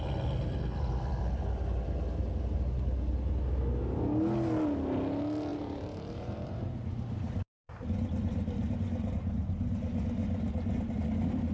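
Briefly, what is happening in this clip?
A lifted pickup's engine rumbles.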